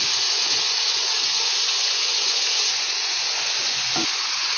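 Sautéed meat, garlic and onion sizzling steadily in oil in a wok as chunks of raw breadfruit are dropped and poured in, with a couple of soft knocks.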